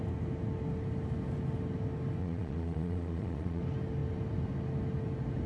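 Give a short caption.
Airliner cabin noise during the descent: a steady roar of engines and rushing air heard inside the cabin.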